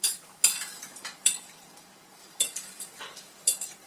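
Metal forks and knives clinking and scraping on ceramic dinner plates while eating, about eight sharp irregular clinks.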